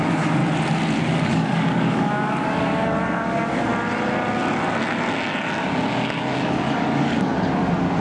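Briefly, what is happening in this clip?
Sports-prototype race cars passing one after another at racing speed.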